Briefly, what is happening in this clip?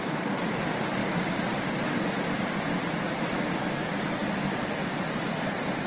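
Rough surf.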